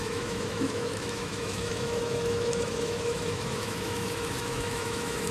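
Soy and oyster sauces sizzling with browned garlic and ginger in a hot stainless steel pot: a steady, even hiss. A steady hum runs underneath.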